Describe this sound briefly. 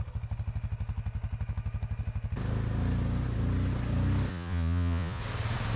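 Quad bike engine running under way.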